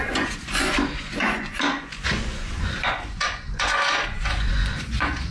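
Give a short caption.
Steel rods being slid through the locomotive chassis frames and fitted into their bearings: many separate metallic knocks and clicks, with scraping of rod against metal between them.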